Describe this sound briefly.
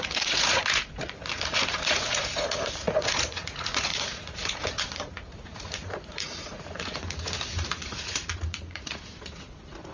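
Clear plastic wrap crinkling as a handbag's plastic-wrapped chain shoulder strap is handled, with light clinks of the metal chain and hardware. It comes in several bursts.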